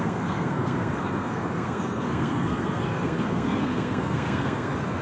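Outdoor ambience: a steady low rumble with faint bird calls over it, a few short calls scattered through and the clearest ones near the end.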